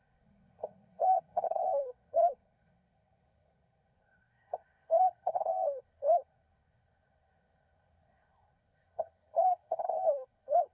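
Spotted dove cooing: three phrases of four or five short coos each, some dropping in pitch, repeated about every four seconds.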